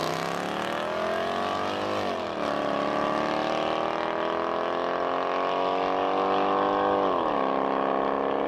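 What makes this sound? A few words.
car engine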